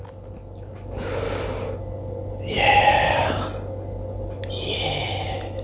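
A man breathing out heavily three times, about two seconds apart, the middle breath the loudest.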